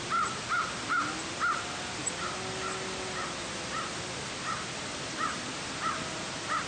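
Crow cawing: four loud caws in quick succession, then a run of softer caws about every two-thirds of a second.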